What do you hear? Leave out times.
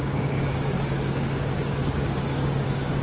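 Solar panel sorting machinery running steadily: a constant low hum over an even rush of noise.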